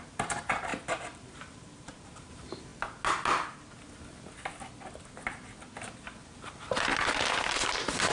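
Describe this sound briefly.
A dry-sauce packet crinkling as sauce powder is shaken out of it into a food thermos.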